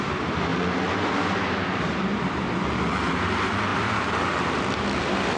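Several supermoto racing motorcycles running hard around the track, their engine notes rising and falling as the riders throttle through the corners, heard from the stands of an indoor arena.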